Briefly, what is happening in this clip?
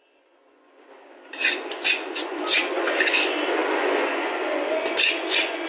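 A metal spoon clinking and scraping against dishes.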